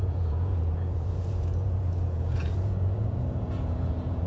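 Steady low drone of a car's engine and tyres while driving along a road, heard from inside the car; a higher steady tone joins the drone about three seconds in.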